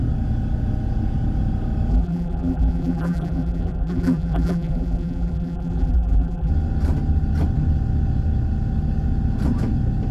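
Helsinki tram running slowly along the track, heard from inside: a steady low rumble with a steady high whine, and a handful of sharp clicks.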